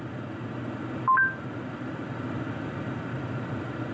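Android Auto voice assistant's short two-note chime, a lower note stepping up to a higher one, about one seconds in, sounding from the car's speakers after a spoken search request. A steady low cabin hum runs underneath.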